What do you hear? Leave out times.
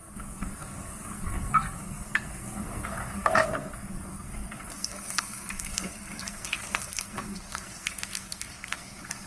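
Food sizzling in oil in a frying pan, with clinks and scrapes of a utensil against the pan.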